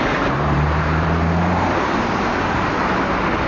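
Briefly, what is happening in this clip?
Steady outdoor background noise, like distant road traffic.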